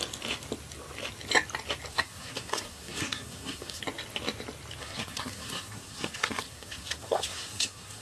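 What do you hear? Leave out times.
Close-miked chewing of fried mozzarella sticks, with many small wet clicks and crackles from the mouth, over a low steady hum.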